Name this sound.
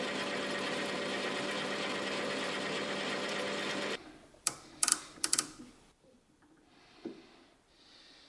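lathe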